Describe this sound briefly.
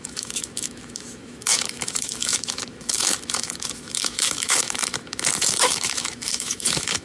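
Foil wrapper of a trading card pack being torn open and crinkled by hand, in irregular crackling bursts.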